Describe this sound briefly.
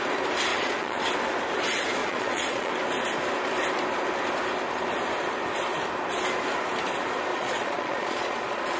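Freight train tank cars rolling past, their steel wheels running on the rails in a steady clatter.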